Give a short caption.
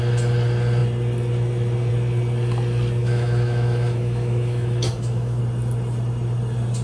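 Steady low hum of a running appliance or electrical hum in a kitchen.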